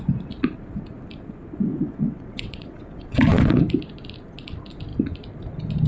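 Light, irregular clicks and rattles from a bicycle rolling downhill on a paved road. A short, louder rush of noise comes about three and a half seconds in.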